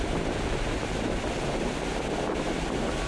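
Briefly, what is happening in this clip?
Ocean surf breaking and washing up a sandy beach.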